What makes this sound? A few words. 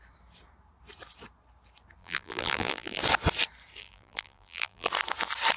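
plastic film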